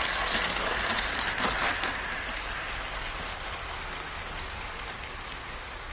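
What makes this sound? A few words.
model train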